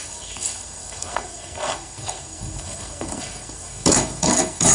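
A steel ladle scrapes and clinks softly in a steel cooking pot as chopped spinach is pushed in from a plastic colander. Then come three loud, short knocks as the upended colander is banged on the pot to empty it.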